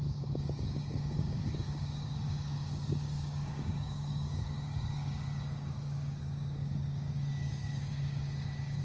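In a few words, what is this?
farm machinery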